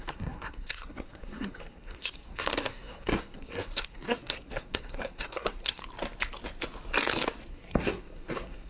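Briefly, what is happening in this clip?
A person biting and chewing sauce-glazed braised meat, with a continuous run of small mouth clicks and smacks.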